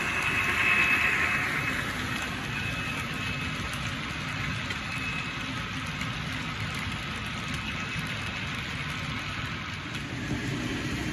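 HO scale model train of Santa Fe GP30U and GP20U diesels and covered hoppers running past, giving a steady low diesel-engine rumble with a faint high whine over it.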